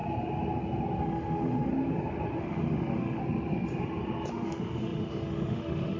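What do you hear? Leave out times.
Gwangju Metro subway train running, heard from inside the car: a steady rumble of wheels on rail under a steady hum.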